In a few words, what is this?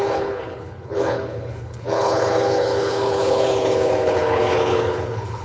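train horn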